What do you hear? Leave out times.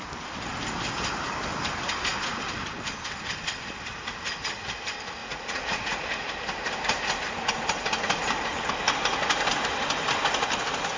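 Diesel locomotives hauling passenger coaches past, engines running under a steady rumble with clicking of wheels over rail joints.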